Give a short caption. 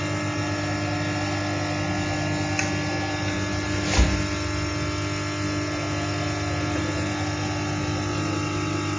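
A steady electrical hum in a small room.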